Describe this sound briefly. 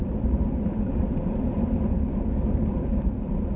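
Steady wind and road noise on a racing bicycle's onboard camera microphone while riding at race speed: a constant low rush with no breaks.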